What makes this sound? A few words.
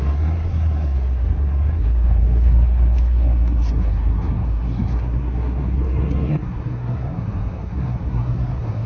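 car engine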